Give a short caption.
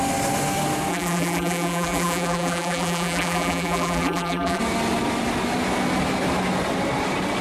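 Metro suburban electric train passing close by, with a loud rumble of wheels on the rails under several steady whining tones.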